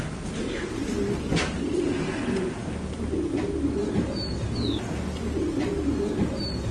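Birds calling over a low, continuous rumble: a pair of short, high, falling chirps comes about halfway through and again near the end.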